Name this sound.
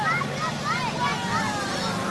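crowd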